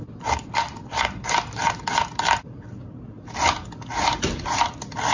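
Serrated kitchen knife chopping raw beetroot on a wooden cutting board: a run of quick cuts, about four a second, each knocking on the board, with a short pause about halfway.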